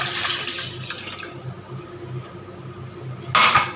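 Milk poured from a glass into a stainless steel saucepan: a splashing pour that fades out over the first second and a half. A short, sharp knock comes near the end.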